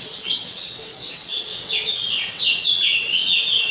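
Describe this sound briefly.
Songbirds singing in an early-morning chorus.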